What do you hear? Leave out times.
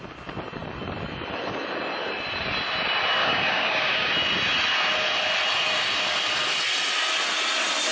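Jet engines of a widebody twin-jet airliner on final approach passing low overhead.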